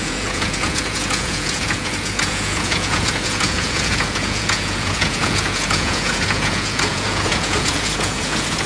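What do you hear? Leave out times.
Automatic garment-hanger clip assembly machine running, its vibratory bowl feeders full of plastic and metal clips: a steady hum under a dense patter of small rattling clicks.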